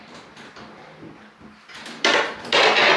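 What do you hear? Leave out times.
Knocks and rattles of a shower wall panel being handled against a tiled wall.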